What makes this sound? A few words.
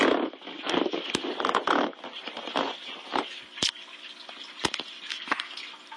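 handling noise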